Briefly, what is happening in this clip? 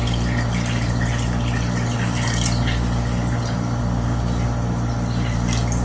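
Silver nitrate solution poured in a steady stream from a glass flask into a stainless steel bowl, trickling and splashing with faint drips, over a steady low hum.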